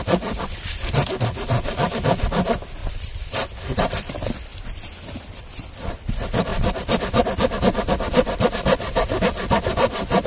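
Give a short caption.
A small hand saw cutting through a dead, moss-covered fallen log: runs of quick back-and-forth strokes with short pauses between them.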